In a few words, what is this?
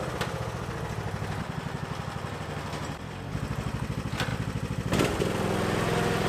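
lawn mower engine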